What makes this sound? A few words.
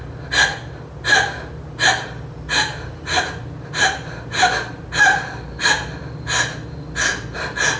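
gasping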